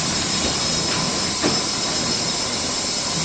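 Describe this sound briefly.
Veneer core builder machine running as veneer sheets are fed through: a steady mechanical clatter with a high hiss and hum, and occasional sharp clicks.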